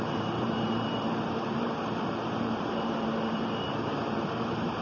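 Steady rumble of a subway train approaching through the tunnel, with a low hum and a faint high whine that comes and goes.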